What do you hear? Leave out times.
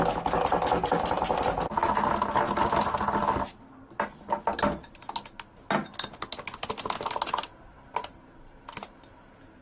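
Wire whisk stirring in a glass measuring jug.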